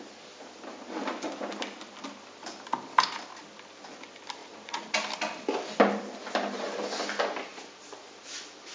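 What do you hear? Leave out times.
Scattered clicks and knocks of plugging in and handling.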